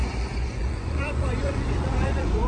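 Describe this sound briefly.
Busy road traffic: trucks and cars running close by in a steady low rumble.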